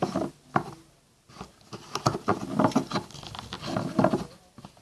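Plastic cosmetic bottles being handled close to the microphone: irregular light taps, clicks and rubbing of fingers on the bottles and their plastic caps, with a short pause about a second in.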